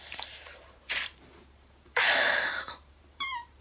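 Hair-removal wax strip ripped off the armpit in one sudden pull about two seconds in, followed by a short high-pitched yelp; breathy sounds while bracing before it.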